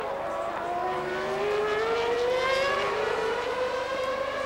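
Formula One car engine running, its pitch rising slowly over about two seconds and then holding steady.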